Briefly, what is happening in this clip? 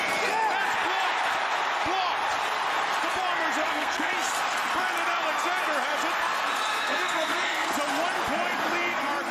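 Football stadium crowd cheering and shouting, a dense, steady mass of many voices heard through the TV broadcast sound.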